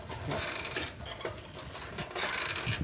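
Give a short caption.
Bicycle being ridden.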